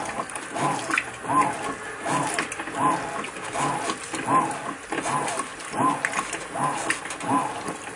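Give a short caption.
Electrolux Ecologic LEC12 top-load washing machine agitating a load of towels and bedding in water.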